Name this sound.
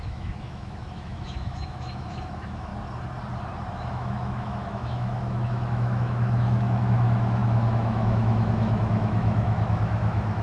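vehicle engine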